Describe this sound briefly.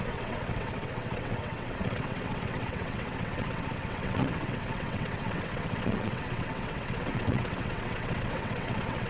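Old car engine running steadily, a rapid low chugging with a few light knocks.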